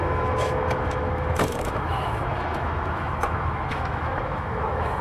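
Airstream travel trailer's screen door and aluminium entry door being handled: a sharp latch click a little over a second in and a lighter click about three seconds in, over a steady background hum.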